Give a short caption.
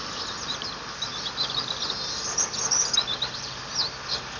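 Outdoor ambience.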